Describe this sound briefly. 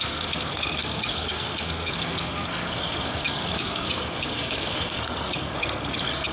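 Background birdsong of small songbirds: many thin chirps and whistled notes over a low hum.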